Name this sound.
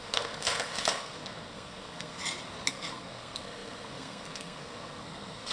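grilled fish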